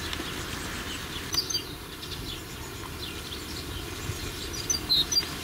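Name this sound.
bird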